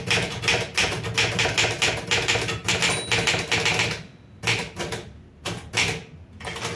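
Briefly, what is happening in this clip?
Olivetti Studio 46 manual typewriter being typed on.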